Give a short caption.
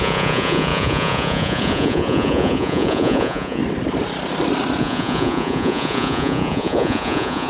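Small engine of a water pump running steadily while it drains a pond.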